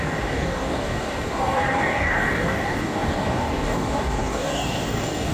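High-pitched voices calling out, once at the start and again about one and a half seconds in, over a steady low rumble of traffic and crowd noise.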